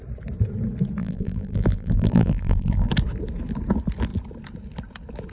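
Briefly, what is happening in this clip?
Underwater sound picked up by a submerged camera.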